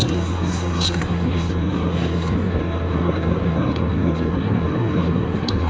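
Steady road noise inside a moving car's cabin: a low rumble of engine and tyres. The sound drops out for an instant near the end.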